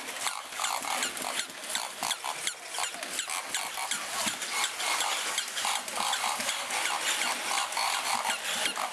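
Battery-powered walking toy animals running: the small motors and plastic gears of several toys whirring and clicking rapidly, a dense mechanical rattle.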